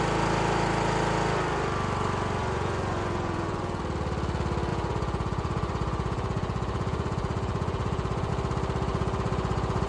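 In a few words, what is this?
lawn mower engine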